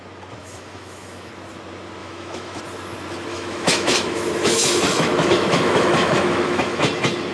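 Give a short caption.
Diesel-hauled train of DE10 diesel-hydraulic locomotives and 14-series passenger coaches passing by, its wheels clicking rapidly over the rail joints.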